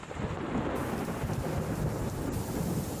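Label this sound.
thunderstorm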